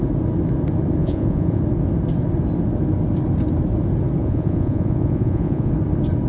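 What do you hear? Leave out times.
Steady cabin noise of a Boeing 737-8 in flight, heard from a window seat: a constant low drone of its CFM LEAP-1B engines and the airflow past the fuselage.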